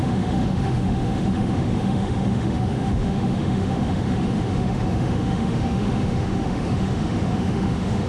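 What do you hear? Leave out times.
Boeing 747 cabin noise on landing: the engines and rushing air make a steady, loud rumble with a constant whine.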